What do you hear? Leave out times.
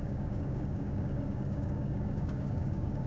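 Class 14 diesel-hydraulic locomotive's Paxman Ventura engine running steadily under way.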